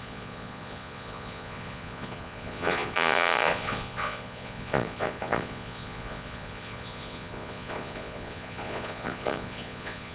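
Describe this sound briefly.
Workshop handling noises.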